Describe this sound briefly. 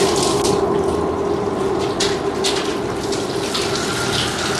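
Water running from a tap into a bathroom washbasin as a man washes his face and hands under it, with scattered splashes and small clicks.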